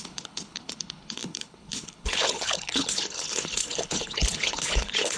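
Water being poured from a plastic canister into a metal cooking pot hanging over a campfire, a steady splashing pour that starts about two seconds in. Before it, scattered sharp clicks.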